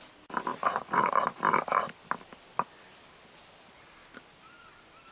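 Hand-held stone roller rubbed back and forth on a flat grinding stone (shil-nora), grinding cashews, melon seeds and poppy seeds. About half a second in comes a quick run of rough scraping strokes, about five a second, lasting about a second and a half, then two single knocks.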